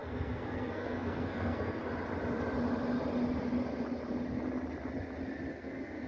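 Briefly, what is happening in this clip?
Schneebergbahn "Salamander" diesel rack railcar running along the cog railway past the listener, its engine and running gear giving a steady low rumble.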